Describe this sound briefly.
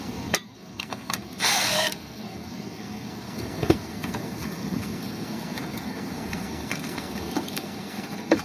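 The indoor air handler of a running heat pump system gives a steady hum of airflow. Over it come a few short bursts of a cordless driver and sheet-metal clatter as an access panel is unscrewed and pulled off.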